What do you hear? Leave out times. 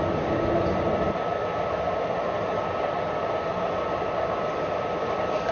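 Long Island Rail Road M3 electric multiple-unit train running along the track, heard from inside the rear car: a steady rumble of wheels and running gear with a thin, steady whine above it.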